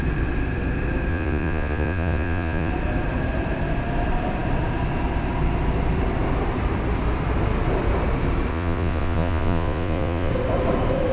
from Songjiang Nanjing Station to Minquan West Road Station, Binaural recordings, Zoom H4n + Soundman OKM II